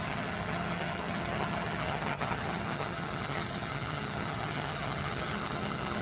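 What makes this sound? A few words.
tractor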